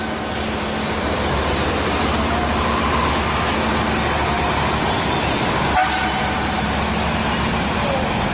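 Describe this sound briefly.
Busy city-street ambience: vehicle engines and traffic running under the voices of a crowd.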